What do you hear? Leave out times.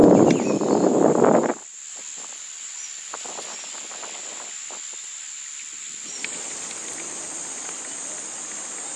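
Insects chirring steadily at a high pitch in a quiet rural background.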